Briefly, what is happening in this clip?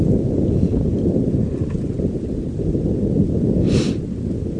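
Wind buffeting the camera microphone in a steady low rumble.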